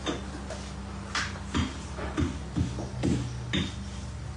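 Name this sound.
kitchen utensils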